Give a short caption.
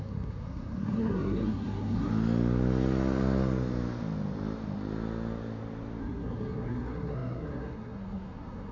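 City street traffic: a motor vehicle's engine idling steadily.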